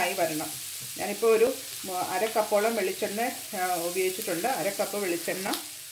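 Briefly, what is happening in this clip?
Chopped onions sizzling in coconut oil in a nonstick frying pan as a spatula stirs them. Short broken stretches of a pitched sound lie over the sizzle.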